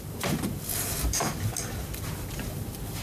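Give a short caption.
Footsteps of two people walking across a floor and up steps.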